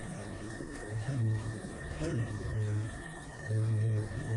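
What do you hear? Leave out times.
An electrical buzz from the sound system cuts in and out in short stretches under faint, muffled speech from someone off the microphone, with a steady high whine.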